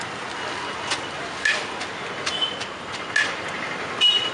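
Metal serving ladle striking a large metal biryani pot as rice is scooped out: two sharp clinks about a second and a half apart, over a steady hum of street traffic.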